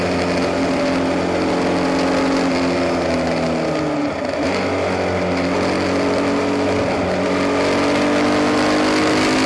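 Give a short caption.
Formula Vee race car's air-cooled Volkswagen flat-four engine heard onboard, running at racing speed with the revs climbing and falling through the gears and corners.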